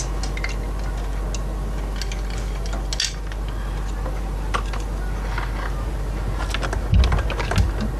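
Scattered light clicks, taps and a few soft thumps of hands handling a charging cable and phone charger plug on a tabletop, with a cluster of thumps and clicks near the end, over a steady low hum.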